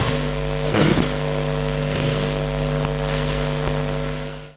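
Steady electrical mains hum, with a couple of brief noises in the first second or so, fading out to silence near the end.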